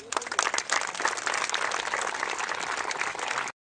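Audience clapping, starting just after the band's final chord has faded and quickly becoming dense, steady applause. It is cut off abruptly near the end.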